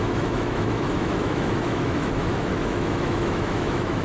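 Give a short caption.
Steady road noise of a car cruising on a highway: tyre roar and engine hum with a constant low drone, unchanging throughout.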